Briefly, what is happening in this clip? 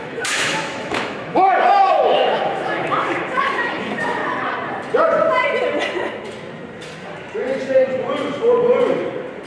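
Steel longswords clashing during a fencing exchange.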